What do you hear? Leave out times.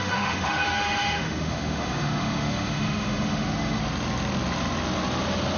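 A vehicle siren wailing.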